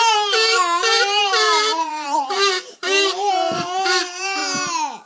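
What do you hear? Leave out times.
A young child's voice, sung or hummed into a small tube held at the lips. It makes long falling sliding notes.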